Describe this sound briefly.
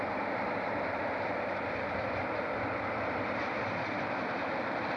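Diesel locomotive running along the track, a steady engine and wheel noise with no distinct separate sounds.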